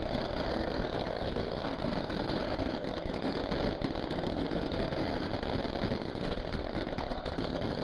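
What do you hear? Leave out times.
Large football crowd in the stands singing and shouting together, a loud, unbroken wall of voices.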